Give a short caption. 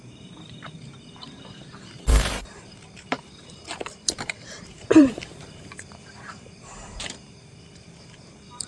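Night insects, crickets, chirping steadily in a high pulsing drone, with many small scattered clicks and knocks.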